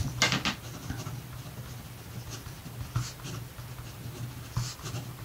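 Ballpoint pen writing on paper: faint, short scratching strokes, with a slightly louder scrape a little under half a second in.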